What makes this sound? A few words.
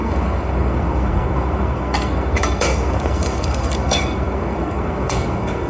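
teapot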